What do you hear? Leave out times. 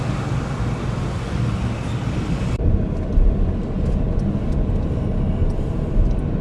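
Steady road and engine noise of a car driving slowly, heard from inside the cabin.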